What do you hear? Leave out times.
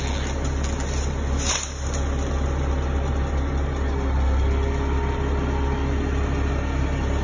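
Bucket truck's engine running steadily, a constant low hum that drives the aerial lift.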